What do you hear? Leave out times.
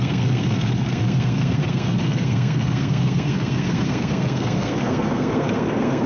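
NuStar soft-touch automatic car wash gantry working over the car, heard from inside the cabin: its red cloth brushes scrubbing the glass and body with water spraying.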